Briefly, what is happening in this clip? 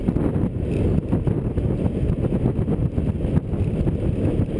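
Wind buffeting a GoPro's microphone as the bicycle coasts fast downhill: a loud, steady, gusting low rumble.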